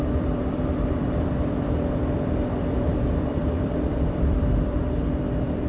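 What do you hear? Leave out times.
Volvo B7TL double-decker bus's six-cylinder diesel engine and cooling fan running at a steady pitch, heard inside the lower deck: a constant low drone with a steady whine over it.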